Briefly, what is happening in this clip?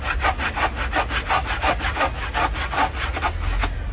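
Hand saw cutting across a wooden plank in steady back-and-forth strokes.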